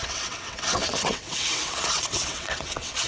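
Loose sheets of old book paper being handled and laid onto a stack: intermittent rustling with a few light taps as the pages slide and settle.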